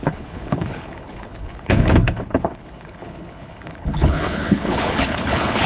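A wooden shed door shutting with two or three loud knocks, the bang and latch clatter about one and a half seconds in, after light steps and clicks. Near the end a steady hiss of background noise comes in.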